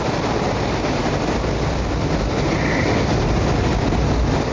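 Steady rush of aircraft engine and wind noise inside a skydiving jump plane's cabin at altitude.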